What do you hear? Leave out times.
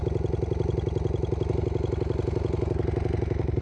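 Honda CR125 single-cylinder two-stroke dirt bike engine idling steadily at an even pitch, heard close up.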